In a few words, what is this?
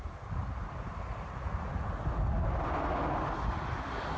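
car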